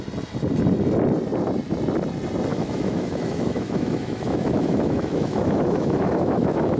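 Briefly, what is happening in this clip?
Wind buffeting an outdoor microphone.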